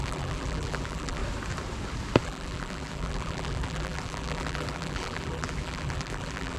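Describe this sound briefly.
Steady rain falling on wet pavement, with a few sharp ticks now and then.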